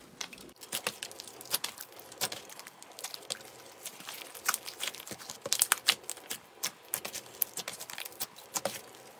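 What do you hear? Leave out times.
Clear slime and white butter slime being squeezed, kneaded and pulled apart by hand, giving many irregular sticky crackles and pops.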